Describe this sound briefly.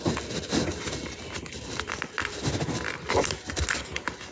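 Origami paper, with a plastic bag stuffed inside, crinkling and rustling under the fingers as the paper bunny is folded and squeezed. The sound comes as scattered short crackles.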